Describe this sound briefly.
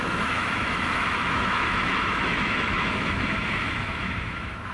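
Honda CRF250L single-cylinder four-stroke engine running under a loud rush of wind on a helmet-mounted microphone while riding at speed.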